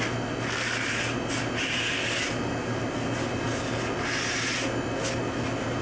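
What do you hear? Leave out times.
Paper towel rubbing along the glued edges of a plywood frame to wipe off squeezed-out glue: several short rubbing swishes, over a steady low hum.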